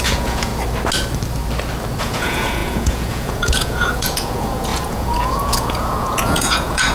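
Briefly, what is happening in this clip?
Chopsticks and spoons clinking against ceramic bowls and plates during a meal: scattered, irregular light clinks.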